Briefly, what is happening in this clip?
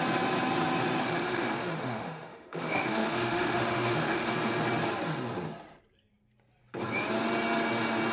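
Electric mixer grinder with a stainless-steel jar churning milk cream (malai) and water to separate butter.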